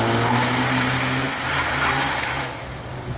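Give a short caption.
Suzuki Swift hatchback's engine revving up and dropping back again and again as it is driven hard through a tight slalom.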